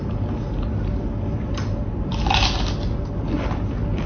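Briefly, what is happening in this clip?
A person eating close to the microphone.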